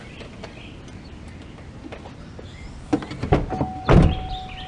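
A pickup truck door being shut: a few clicks, then one heavy thunk about four seconds in, with a steady single-note tone for about a second and a half after it and a few light knocks near the end.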